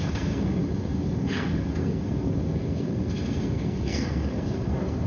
Den Haag, Netherlands - Birds fighting
Every evening around the same time there's a major dispute in our courtyard about which birds are going to sleep in which trees. Here's a short outtake (it goes on for ages). Crows, magpies, starlings and sometimes a blackbird. Seems like the current situation is encouraging birds and animals to take over the city more and more.
Recorded with a Soundfield ST350, Binaural decode.
25 March, 19:20